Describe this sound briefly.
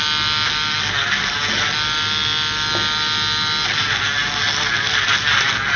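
Electric podiatry nail drill grinding down a thick fungal toenail with a rotary burr: a continuous high whine whose pitch wavers as the burr presses on the nail.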